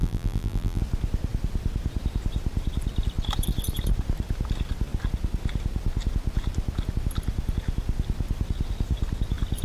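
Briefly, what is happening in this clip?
Dog panting fast and steadily close to the microphone.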